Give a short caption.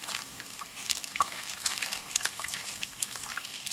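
Hands swishing and lifting a bunch of leafy greens in a stainless steel basin of water.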